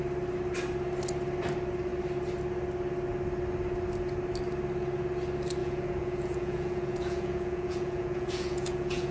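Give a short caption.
Steady machine hum.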